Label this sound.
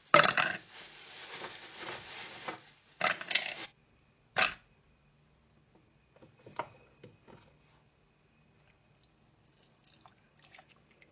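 blender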